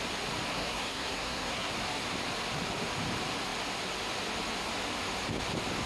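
Steady, even rushing noise of a railway station platform's background, starting suddenly just after the cut, with two brief knocks about five and a half seconds in.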